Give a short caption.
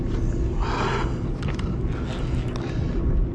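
Sportfishing boat's machinery droning steadily: a low, even hum.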